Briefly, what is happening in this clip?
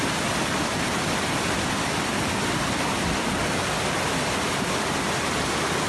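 Muddy floodwater rushing down a street as a fast torrent, a steady, unbroken rush of water strong enough to have torn the asphalt from the road.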